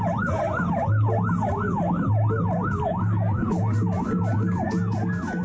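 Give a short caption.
Vehicle siren yelping.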